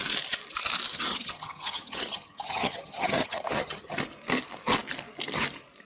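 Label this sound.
crunching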